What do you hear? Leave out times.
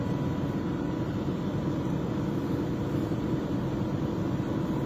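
Victory Sweepers Mark III street sweeper running steadily while sweeping dirt and rock debris, heard from inside the cab: a constant engine drone with a thin, steady whine above it.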